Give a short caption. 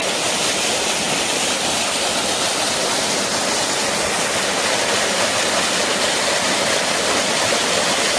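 Small waterfall cascading over mossy rock into a shallow pool: a steady rush of falling water.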